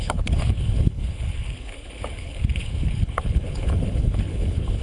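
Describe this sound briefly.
Wind buffeting a GoPro microphone over the rumble of a mountain bike rolling along a dirt trail, surging and easing with speed.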